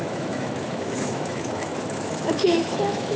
Mechelen, Belgique - Cobblestones street
A very old street of Mechelen, made with cobblestones. People discussing, bicycles driving fast on the cobblestone : the special pleasant sound of an every day Flemish street. At the end, a student with a suitcase, rolling on the cobblestones.